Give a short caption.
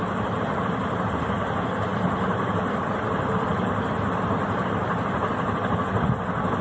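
Steady low rumbling background noise with a faint high-pitched whine above it.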